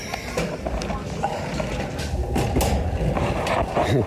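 Shopping cart rolling on a store floor, a low rumble, with one sharp knock near the end.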